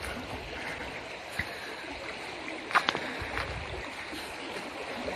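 Steady rush of river water flowing past the bank, with a short click about two and a half seconds in.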